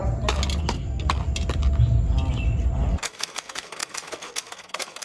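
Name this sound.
typewriter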